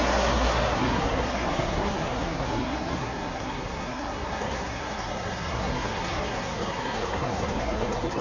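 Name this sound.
road traffic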